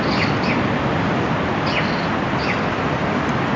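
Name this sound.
bird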